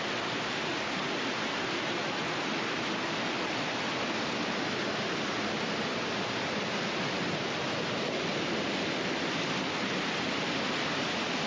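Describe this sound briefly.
Fast-flowing rocky river rushing and splashing over boulders in small cascades.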